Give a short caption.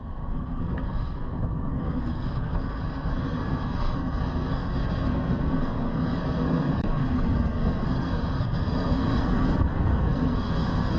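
Electric scooter ride at speed: steady wind and road noise on the action camera's microphone, with thin steady high whining tones over it, growing gradually louder.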